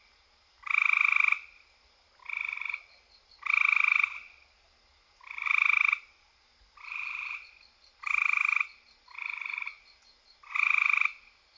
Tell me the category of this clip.
Sound effects > Animals